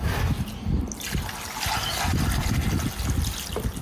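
Stock poured from a saucepan into a roasting pan, a steady trickle of liquid splashing into the pan around the meat, growing fuller from about a second in.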